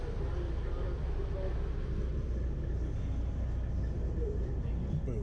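A loud, steady low rumble with faint voices of people talking over it.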